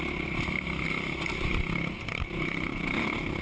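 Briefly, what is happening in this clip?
Dirt bike engine running as the bike rides over a rough forest trail, with frequent knocks and rattles as it jolts over the bumps.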